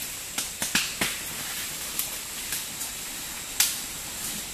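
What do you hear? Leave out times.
Sharp snaps and crackles of twigs and dry leaf litter breaking under the feet of Borneo pygmy elephants walking past, a dozen or so irregular cracks.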